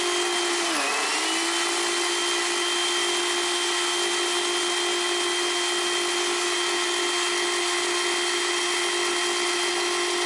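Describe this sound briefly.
Countertop blender motor running at a steady whine while churning whipping cream into butter.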